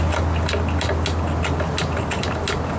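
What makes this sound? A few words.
model engine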